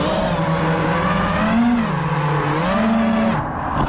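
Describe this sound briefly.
5-inch FPV quadcopter's electric motors and props whining, heard from the onboard camera, the pitch rising and falling with throttle changes.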